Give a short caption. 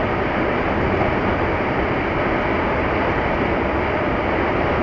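Steady road and engine noise of a moving car.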